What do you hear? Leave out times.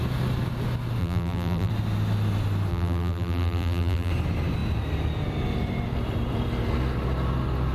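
Kawasaki Z motorcycle engine running under way, its note holding steady with small step changes.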